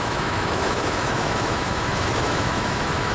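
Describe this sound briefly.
Firstar 2000 FPV model plane in flight, picked up by its onboard camera: the electric motor and propeller make a steady high whine over a rush of wind.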